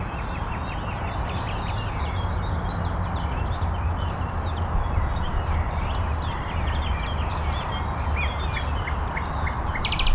Strassengeräusch, Rhein und Vogelstimmen beim Isteiner Klotz